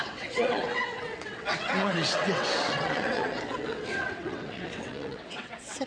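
Indistinct chatter: several voices talking at once, none clearly picked out.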